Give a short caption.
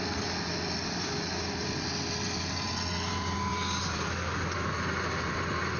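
Hitachi Zaxis 200 hydraulic excavator's diesel engine running steadily under working load as it handles logs with its grapple.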